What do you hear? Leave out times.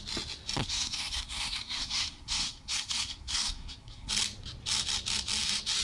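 Small hobby servo motor whirring and buzzing in rapid spurts as its gear train swings to randomly changing angle commands, with a steady high-pitched buzz and many short ticks throughout.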